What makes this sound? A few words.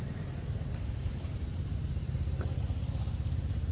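vehicle engine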